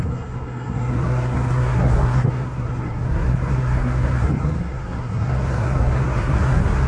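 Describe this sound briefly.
Steady road noise from inside a moving car: tyre and engine drone with a strong low hum.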